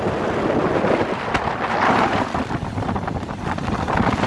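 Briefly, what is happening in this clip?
Wind rushing and buffeting over the microphone of a moving motorcycle, mixed with its road and engine noise.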